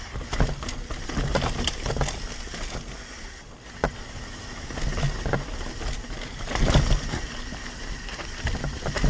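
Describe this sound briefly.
Devinci Spartan carbon mountain bike descending a rough dirt trail, heard from a camera mounted on the rider: tyres rolling over dirt and stones, with the chain and frame clattering over the bumps.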